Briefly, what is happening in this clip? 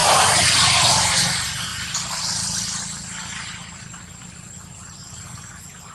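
Woodland ambience with a thin, steady, high-pitched insect trill, typical of crickets.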